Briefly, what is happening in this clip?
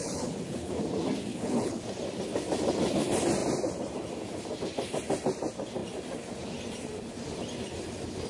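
Coal train's freight cars rolling past close by: a steady rumble of steel wheels on rail with a rhythmic clickety-clack as the wheel sets cross rail joints, swelling louder a few times as trucks pass.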